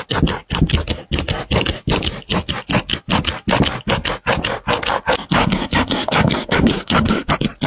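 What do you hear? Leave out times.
Shoelaces being pulled and rubbed through a sneaker's eyelets in irregular strokes with short pauses.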